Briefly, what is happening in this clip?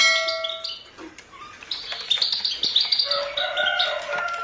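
Caged goldfinches and canaries chirping and twittering: short high chirps repeat throughout.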